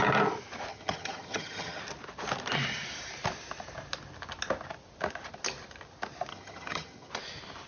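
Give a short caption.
Cardboard toy box being handled while its packing tape is picked at: scattered fingernail clicks and scratches.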